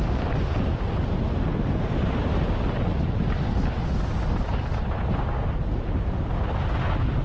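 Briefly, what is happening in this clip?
Wind buffeting a GoPro HERO11's microphone while skiing at speed, a steady low rumble. Over it comes the hiss and scrape of skis carving on packed snow, swelling with each turn.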